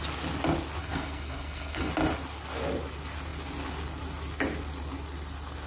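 A wooden spatula stirring cooked bulgur pilaf in a non-stick pot: soft scraping through the grains, with three knocks of the spatula against the pot, the loudest about two seconds in.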